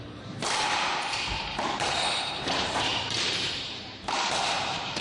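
Pro racquetball rally: the serve cracks off the racquet about half a second in, then a fast run of sharp cracks as the ball is struck by racquets and slams off the court walls, each echoing briefly in the enclosed court.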